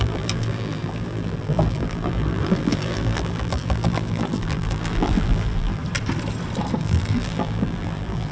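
Wind buffeting the microphone over the low rumble of a boat at sea, with scattered light clicks and knocks.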